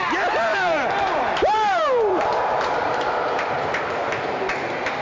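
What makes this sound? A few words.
basketball game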